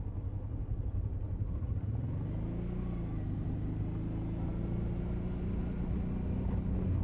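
Motorcycle engine running on the move, with wind rumbling on the microphone. From about two and a half seconds in, a steady engine hum stands out over the rumble until near the end.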